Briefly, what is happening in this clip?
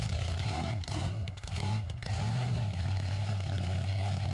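383 stroker small-block Chevy V8 in a lifted mud truck, pulling a heavy gooseneck trailer at low speed. The engine runs loud and steady.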